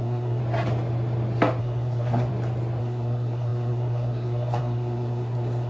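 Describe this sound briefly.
Hot oil in a wok crackling with scattered pops and spits over a steady low hum.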